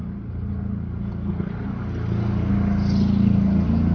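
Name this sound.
vehicle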